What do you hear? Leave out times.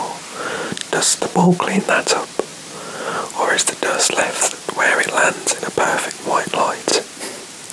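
Whispered speech: one voice reading aloud in a whisper, with short pauses.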